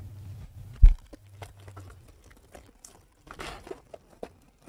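Foil trading-card pack being torn open and crinkled by hand, faint, with a soft thump about a second in and a crinkly rustle of the wrapper a few seconds later.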